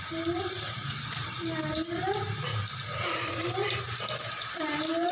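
Jalebi batter frying in hot oil, a steady sizzle with small crackles and pops. A faint wavering tone repeats about once a second over it.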